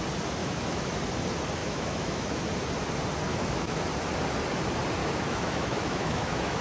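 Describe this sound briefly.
Rushing water of a fast rocky stream running over boulders and small rapids, a steady, even rush with no change throughout.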